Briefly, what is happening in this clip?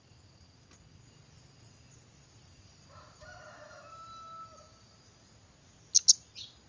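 Caged kerak basi (a reed warbler) singing in loud bursts of rapid, harsh, high chattering notes.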